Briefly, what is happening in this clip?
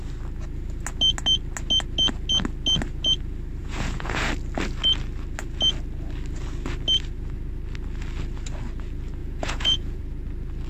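Autel MaxiCheck handheld scan tool beeping at each key press.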